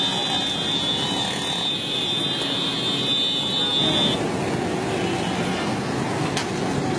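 Caterpillar skid-steer loader's diesel engine running, with a high steady whine over the first half that cuts off suddenly, and a single sharp knock near the end.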